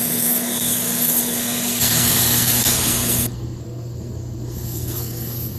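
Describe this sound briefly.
Corded Dremel rotary tool grinding a blue-and-gold macaw's claws: a steady motor whine under gritty sanding noise.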